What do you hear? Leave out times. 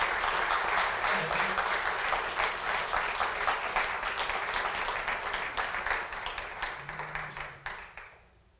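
Audience applauding steadily.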